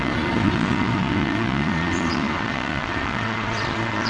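A few faint, high, short bird chirps, one about two seconds in and two close together near the end, over a steady low background rumble.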